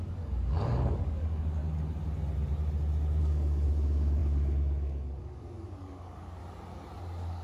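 Dodge Challenger widebody's V8 rumbling as it rolls past at low speed, with a short rev about half a second in. The engine note fades away about five and a half seconds in.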